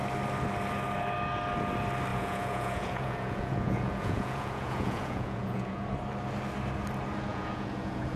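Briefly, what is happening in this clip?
Motorboat engine running steadily, with wind noise on the microphone.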